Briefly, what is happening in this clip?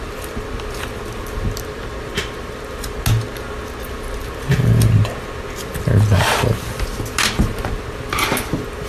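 Handling of small tools and plastic laptop parts on a workbench.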